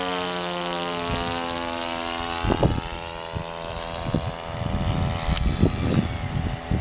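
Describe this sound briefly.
Engine and propeller of a radio-controlled model T-28 Trojan flying past.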